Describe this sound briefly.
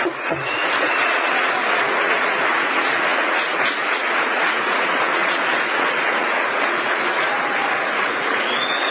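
Large audience applauding steadily.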